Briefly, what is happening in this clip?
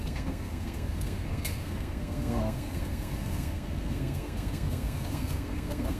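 The ferry's engines running at idle alongside the pier, a steady low rumble, with faint passenger voices now and then.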